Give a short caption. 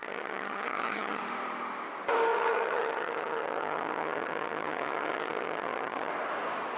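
Passing road traffic, cars and motorcycles going by.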